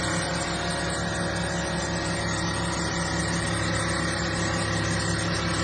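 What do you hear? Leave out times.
Water-cooled diamond blade of a CNC bridge saw cutting a granite slab: a steady motor hum under the continuous grinding hiss of the cut.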